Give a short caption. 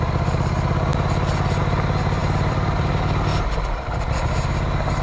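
Ducati Scrambler's air-cooled L-twin engine running steadily under way.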